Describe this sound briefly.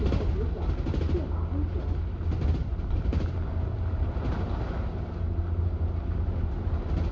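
Cabin sound of an Alexander Dennis Enviro400 double-decker bus (E40D chassis) on the move.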